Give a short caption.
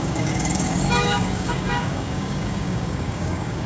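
Busy city street traffic: engines running under a steady rumble.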